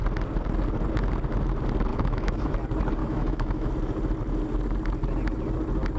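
KTM motorcycle engine running steadily at riding speed, heard from on the bike with a heavy low rumble and many small ticks and knocks scattered through it.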